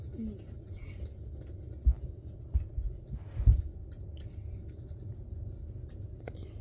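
Handling noise of a small plastic skincare container held right up against the phone: a few dull bumps about one and a half, two and a half and three and a half seconds in, with faint clicks and rustle between them.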